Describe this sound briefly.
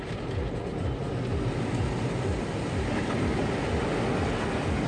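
Automatic car wash spraying water and soap onto the car, heard from inside the cabin.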